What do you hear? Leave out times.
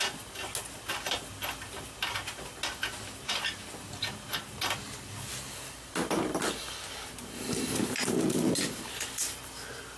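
Metal hand tools clicking and clinking irregularly as a spark plug socket and wrench are worked on a lawnmower engine's spark plug.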